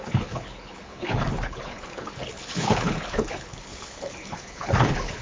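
Small waves slapping against the hull of a small aluminium boat, in irregular splashes every second or two.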